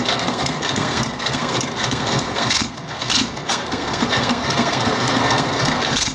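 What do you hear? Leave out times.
1912 Fairbanks-Morse 15 hp hit-and-miss engine running under load, driving a partly working two-stamp ore mill through belts and line shafting. It makes a steady, dense mechanical clatter with a few brief dips.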